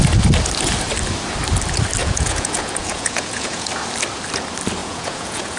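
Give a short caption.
A raccoon chewing a piece of hot dog close to the microphone: soft, scattered clicks and smacks of its jaws.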